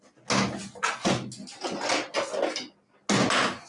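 Rummaging: a string of knocks and clatters as objects are moved about while searching, ending in two sharp knocks close together near the end.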